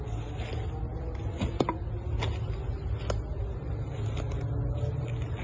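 Footsteps pushing through dense leafy undergrowth: leaves swishing and twigs snapping in irregular sharp clicks, over a steady low rumble.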